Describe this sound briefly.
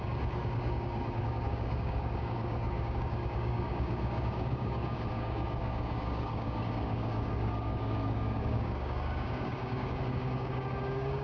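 Snowmobile engine running steadily under way, heard from on board the machine, its pitch shifting slightly now and then.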